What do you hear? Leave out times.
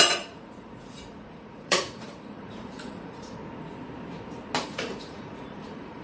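Metal spoons clinking and scraping against stainless steel bowls. There are three sharp clinks.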